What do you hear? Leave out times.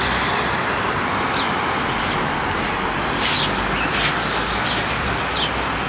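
Steady hiss of distant street traffic over a low rumble, with short high bird chirps scattered through it.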